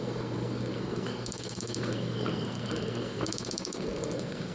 SMIP RANCH, D.R.A.P., San Mateo County, CA, USA - Clicks
Recording of clicking sounds by insects
28 May 2014